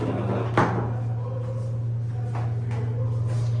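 A few sharp knocks and clunks from belongings being handled, the loudest about a second in and a fainter one later, over a steady low hum.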